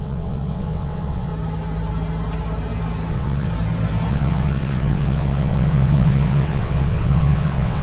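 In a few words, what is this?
engine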